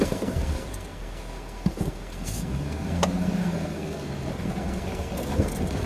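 A 4x4's engine running low as it crawls slowly over rocks and dirt, with a few sharp knocks and clicks from the tyres and suspension. The engine note swells briefly about three and a half seconds in.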